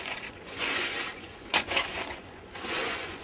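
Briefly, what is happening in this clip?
Water running steadily and faintly from a PVC return pipe into a holding tank.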